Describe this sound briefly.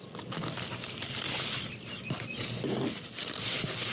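Bubble wrap and plastic packing crinkling and rustling in irregular crackles as hands dig through it inside a cardboard box.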